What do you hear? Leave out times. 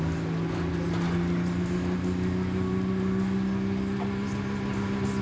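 Super stock diesel Dodge pickup pulling a sled at full throttle: its multi-turbocharged diesel runs loud and hard, its note climbing slowly.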